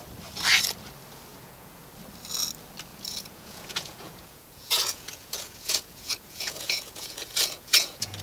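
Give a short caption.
A steel margin trowel scraping wet mortar off a metal hawk and pressing it into stone joints: a string of short, irregular scrapes.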